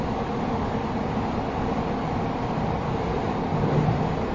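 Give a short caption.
Onboard running noise of a Sotetsu 12000 series electric train, heard inside motor car MoHa 12909 with Mitsubishi IGBT-VVVF traction control.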